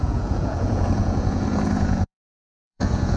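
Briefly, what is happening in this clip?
Motorcycle engine running at low road speed, recorded on the rider's own bike, with gentle changes in revs.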